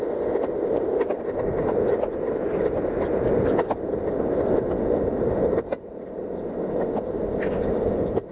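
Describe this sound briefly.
Skateboard wheels rolling on rough pavement: a steady rumble, broken by a few sharp clicks as the wheels cross cracks and joints.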